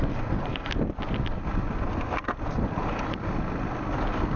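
Honda CBR150R single-cylinder motorcycle engine running as the bike rides over a rough dirt track, with wind buffeting the handlebar-mounted phone's microphone. A few sharp knocks come through as it goes over ruts.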